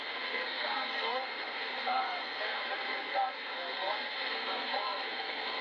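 A distant station's voice is coming through a CB radio's speaker over 11-metre skip. The voice is faint and half-buried in steady static hiss: a weak long-distance signal from Australia.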